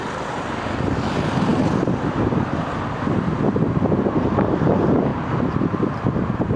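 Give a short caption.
Wind noise on the microphone of a camera carried on a moving bicycle, mixed with street traffic.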